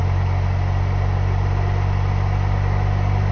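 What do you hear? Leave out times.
Exhaust of a Ford Bronco's 2.7L EcoBoost twin-turbo V6 through a CVF turbo-back system with high-flow cats, deep in tone.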